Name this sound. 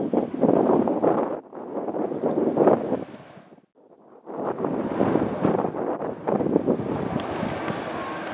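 wind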